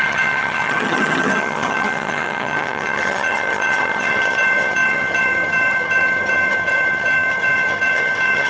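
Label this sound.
crossing bell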